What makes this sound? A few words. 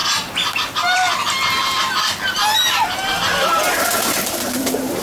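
pigeons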